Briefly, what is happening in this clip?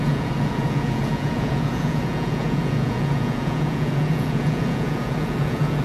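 Passenger train at a station platform running with a steady low hum that holds unchanged.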